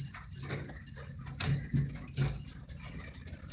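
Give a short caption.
A cat toy with a small bell jingling and rattling in on-and-off bursts as a cat bats and chases it, with scattered soft knocks and thumps from the play.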